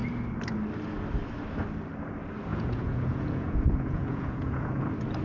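A bass boat's motor running steadily with a low hum, and one sharp thump about three and a half seconds in.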